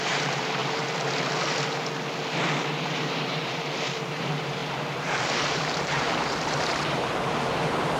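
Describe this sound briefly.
A ship under way: water rushing and splashing past the bow over a steady low engine hum.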